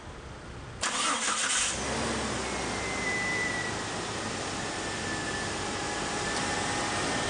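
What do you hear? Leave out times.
Two light clicks.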